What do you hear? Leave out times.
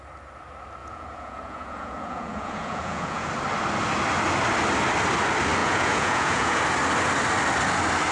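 Five-car Siemens Desiro electric multiple unit passing.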